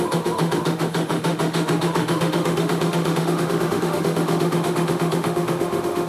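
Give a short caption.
CNY E900 computerised embroidery machine stitching a design.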